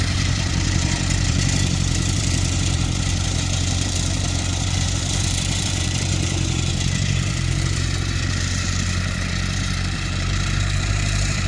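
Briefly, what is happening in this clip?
Large farm tractor's diesel engine running steadily, a low even drone.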